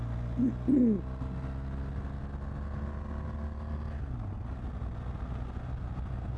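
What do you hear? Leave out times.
BMW R1200 GS boxer-twin engine running on the move.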